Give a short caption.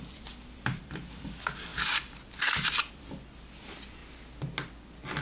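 Handling noise from a rusty pressed-steel Tonka toy jeep and its plastic wheels being taken apart by gloved hands: scattered clicks and knocks.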